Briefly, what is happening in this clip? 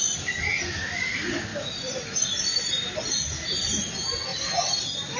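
Small birds chirping: many short, high chirps.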